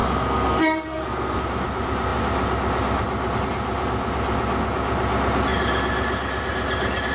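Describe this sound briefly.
Pacer diesel railbus passing close at low speed, its underfloor diesel engine running with a steady droning note.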